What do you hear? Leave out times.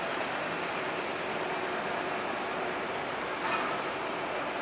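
Construction-site and city noise: a steady hum of engines and machinery.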